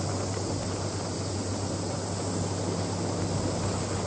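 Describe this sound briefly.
Steady high-pitched hiss of outdoor background noise over the water, with a faint low hum underneath.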